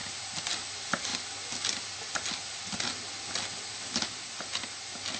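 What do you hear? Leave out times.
Kitchen knife chopping dill on a wooden cutting board.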